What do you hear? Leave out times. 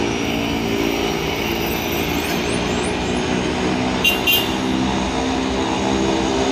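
Boeing 767-300ERF's jet engines rumbling steadily in the distance as the freighter climbs away after takeoff.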